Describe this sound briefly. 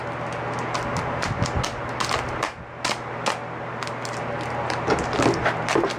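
Plastic popsicle packaging crackling and crinkling while being worked at with a kitchen knife.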